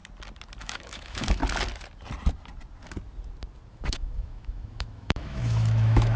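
Plastic wrapping on a new brake rotor crinkling, with cardboard rotor boxes rustling and knocking as they are handled. A steady low hum starts near the end and is louder than the handling.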